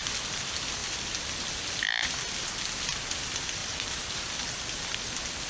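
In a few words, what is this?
animal call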